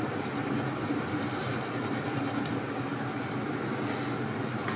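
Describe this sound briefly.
Steady, continuous scratchy rubbing: a small air compressor pump part being scrubbed clean by hand with an abrasive pad to remove built-up gunk.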